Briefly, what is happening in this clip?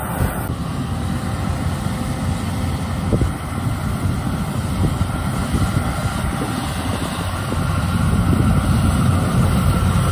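Yanmar YH850 rice combine harvester running under load as it cuts and threshes rice.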